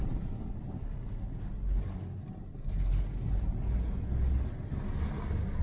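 Jeep on snow tracks driving slowly, heard from inside the cab as a steady low engine and drivetrain rumble.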